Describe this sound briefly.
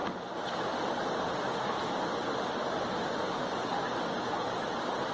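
Heavy rain falling outside, a steady rushing hiss.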